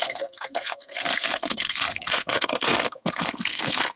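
Foil wrapper of a trading-card pack crinkling and tearing as it is pulled open by hand, a dense run of crackles that stops about four seconds in.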